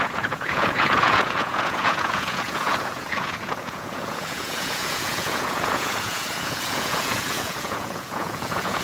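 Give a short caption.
Choppy, wind-driven sea splashing and rushing, with gusts of wind on the microphone; a continuous, uneven wash of noise that swells and eases.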